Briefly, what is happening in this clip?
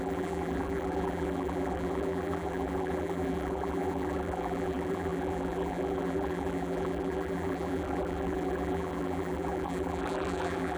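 Steady electric hum of aquarium pump equipment, a constant drone of several fixed tones over a light hiss.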